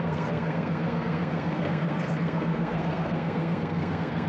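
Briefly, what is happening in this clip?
Nilgiri Mountain Railway steam locomotive working out of sight.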